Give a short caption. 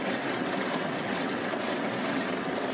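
Hand-pumped forge bellows blowing air into a charcoal fire: a steady rushing noise with a quick, even pulse of strokes.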